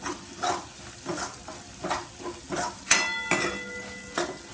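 Steel spoon stirring and scraping thick onion-tomato masala as it fries in oil in a kadhai, a quick run of scrapes over a light sizzle. About three seconds in the spoon knocks sharply against the pan, which rings briefly.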